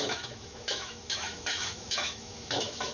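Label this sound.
wok stirring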